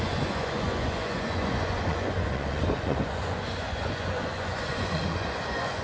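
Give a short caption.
Double-stack container cars of a CN freight train rolling past: steel wheels on rail making a steady rolling noise.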